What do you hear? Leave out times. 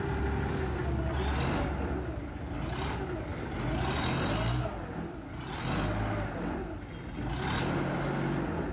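Engine of a large forklift revving up and down repeatedly while its mast lifts the forks.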